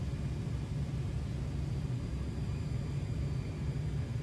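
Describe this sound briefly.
Fokker 100 flight-deck noise on final approach: a steady low rumble of airflow and the twin rear-mounted turbofan engines, with a faint high whine that comes and goes.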